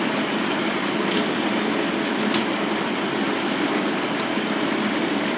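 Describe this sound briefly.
K'nex robot arm running its tape program.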